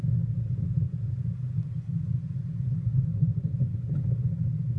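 Steady low rumble from a small fishing boat's on-board recording, heard played back through a computer's speakers.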